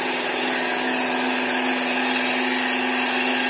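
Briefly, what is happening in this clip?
Single-head CNC wood lathe (Đông Phương MC3015) turning a wooden blank: the machine runs with a steady hum and whine over the continuous noise of the cutter shaving the spinning wood.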